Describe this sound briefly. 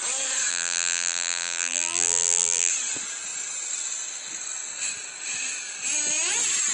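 Small nitro engine of a Traxxas Revo RC monster truck revving up and down over and over as the truck is driven, each rev a quick rise and fall in pitch over a steady high whine.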